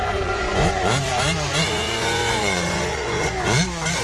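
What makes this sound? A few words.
dirt bike engine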